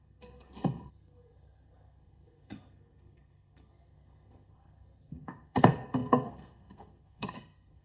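Black slotted skimmer scooping steamed couscous from a glazed clay dish and knocking against a steel couscoussier pot as the grains are tipped in: a few scattered clacks and scrapes, busiest about five and a half seconds in.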